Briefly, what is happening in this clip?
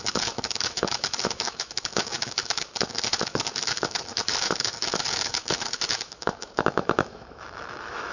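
Scorpion 'Mystic Fountain' ground fountain firework burning, with dense crackling as it sprays sparks.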